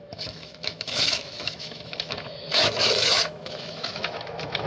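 Scraping, rubbing and clicking handling noises, with one loud rasp about three seconds in. Near the end the drone of an airplane passing over starts to rise.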